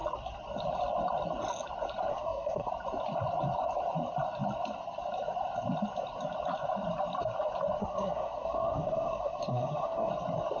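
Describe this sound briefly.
Muffled underwater ambience.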